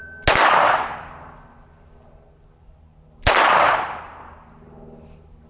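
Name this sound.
pistol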